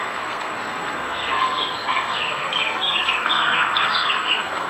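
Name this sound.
bird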